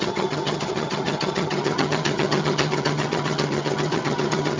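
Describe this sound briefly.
CNY E900 computerized embroidery machine stitching a design: a fast, steady needle clatter over the hum of its motor.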